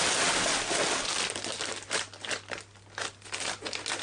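Christmas wrapping paper rustling and crinkling as a wrapped present is picked up and handled: a steady rustle for about the first second, then a run of short crackles that thin out toward the end.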